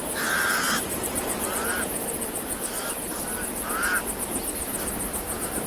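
Pied crows calling: a string of about eight short, harsh caws, the first two longer. Behind them insects tick steadily and fast.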